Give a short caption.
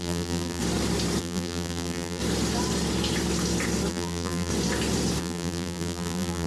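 Catfish filet searing in a hot pan: a steady sizzle with scattered small crackles and pops.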